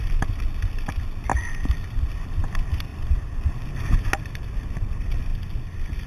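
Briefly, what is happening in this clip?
Mountain bike rolling fast down a rough gravel track: a steady low rumble of tyres on gravel and wind buffeting the microphone, with scattered sharp clicks and knocks from the bike over bumps.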